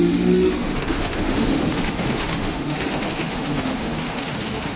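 Domestic pigeons cooing in the first second, then a flock of pigeons flapping their wings as they are let out of the coop, a dense fluttering over a steady hiss.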